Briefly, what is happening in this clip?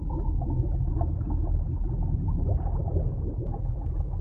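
Underwater ambience: a steady low rumble of moving water with soft, irregular bubbling and gurgling.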